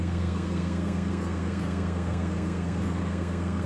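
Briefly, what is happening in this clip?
Diesel engine of a Tigercat 718E wheeled feller buncher running steadily under load as its big tires churn through deep flood water, with a continuous rush of splashing water.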